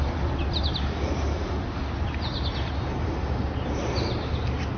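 A bird chirping faintly: three short phrases of a few quick high notes, about a second and a half apart, over a low steady outdoor rumble.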